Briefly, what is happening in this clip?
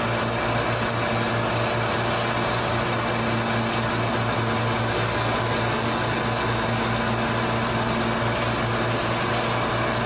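Steady hum and whir of a New York City Subway train standing in the station, from its ventilation and on-board equipment, with a low throb underneath.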